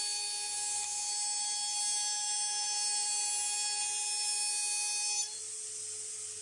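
CNC router with an AMB/Kress FME1050 spindle milling a pocket in a wooden board: a steady, high whine made of several tones, with cutting hiss. About five seconds in, most of it cuts off sharply and the level drops, leaving the spindle's single lower tone running on its own.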